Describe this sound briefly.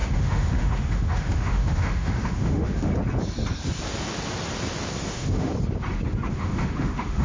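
Cab of a Rio Grande K-36 narrow-gauge 2-8-2 steam locomotive rolling slowly: a steady rumble and clatter throughout.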